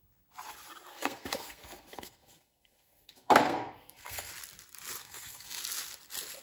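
Bubble-wrap and plastic packaging crinkling and rustling as it is handled, in two spells. The second spell opens with a sudden loud crackle.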